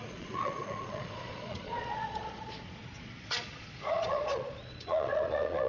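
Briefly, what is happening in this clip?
A young pit bull yipping and whining excitedly in play, a near-continuous string of pitched cries that waver up and down, with a few sharp knocks in between.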